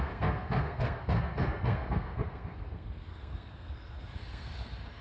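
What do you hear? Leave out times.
Distant steam locomotive working.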